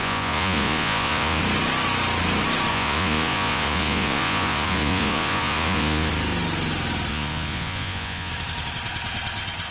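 Honda EB6500X generator engine running warm, then slowing with its firing strokes spreading out, and dying out near the end. It is running the carburetor bowl dry with the fuel line shut off.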